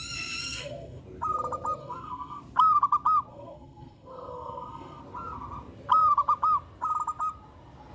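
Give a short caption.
Zebra doves (perkutut) cooing: a run of rolling, warbled phrases, one after another with short gaps.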